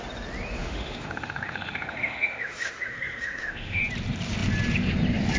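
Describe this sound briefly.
Forest ambience in a film sound mix.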